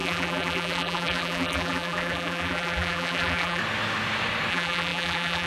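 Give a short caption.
Claas Lexion 560 combine harvester threshing soybeans.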